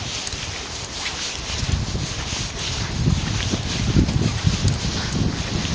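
Footsteps of a person walking on a dirt forest trail, a regular low thud about twice a second that grows more distinct after the first couple of seconds, over a steady hiss.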